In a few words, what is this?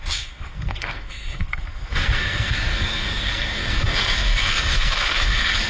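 fire hose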